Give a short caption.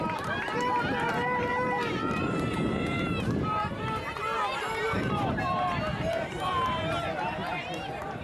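Several spectators' voices at once, overlapping calls and shouts of encouragement for runners passing on a track.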